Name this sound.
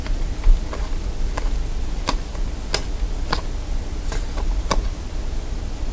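trading cards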